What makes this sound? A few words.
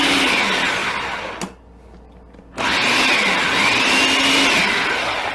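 food processor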